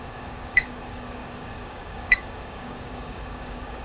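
Multimeter continuity beeper giving two short chirps, about a second and a half apart, as the probe touches points on the motherboard. The chirps are brief rather than a steady tone: no short to ground on the points tested.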